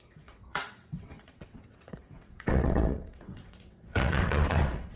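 Knuckles rapping on a wooden door: a quick run of loud knocks about two and a half seconds in and another about four seconds in, after a single sharp click near the start.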